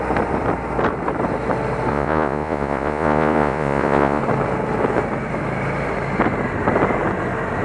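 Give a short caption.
Wind buffeting a helmet-mounted camera's microphone on a moving motorcycle, with the bike's engine running underneath.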